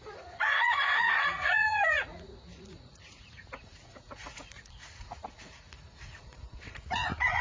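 A gamecock rooster crowing twice: one full crow about half a second in, and a second starting near the end.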